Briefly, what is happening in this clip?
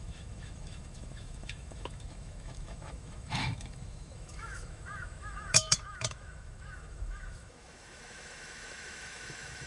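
Small metal clicks and clinks while a butane canister is fitted to a hose-fed camping stove, with a few quick bird calls.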